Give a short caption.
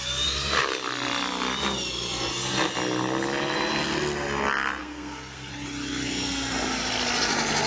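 Radio-controlled model helicopter in flight.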